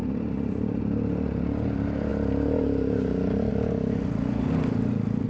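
TVS Apache RR 310's single-cylinder engine running as the motorcycle rolls slowly over a rough dirt track, its note swelling a little midway.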